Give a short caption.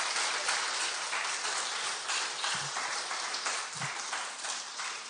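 A congregation applauding, the clapping slowly dying away.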